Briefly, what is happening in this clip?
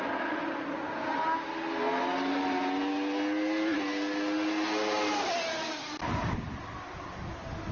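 Race car engine accelerating hard up a hill-climb course, its pitch rising steadily as it approaches and passes.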